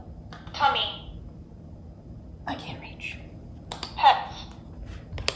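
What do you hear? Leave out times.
A cat pressing recordable talking buttons on a floor soundboard: each press gives a sharp click and a short recorded phrase, "all done" and "tummy pets", several times.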